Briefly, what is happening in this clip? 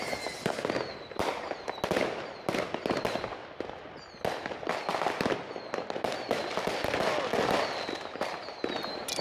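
Fireworks going off without a break: many overlapping bangs of firecrackers and shells over a constant crackle, with short high whistles.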